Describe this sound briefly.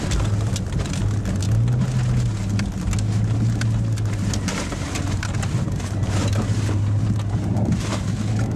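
Jeep Cherokee engine heard from inside the cab, driven hard through deep snow, its note rising and falling with the throttle. Many sharp clicks and knocks sound over it throughout.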